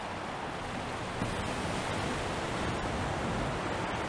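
Steady rushing sea ambience: an even wash of water and wind noise with no distinct events.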